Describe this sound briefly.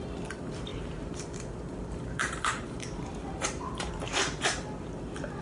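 Crab leg shells cracking and snapping as the meat is picked out and eaten, with chewing: a handful of short sharp crackles spread out.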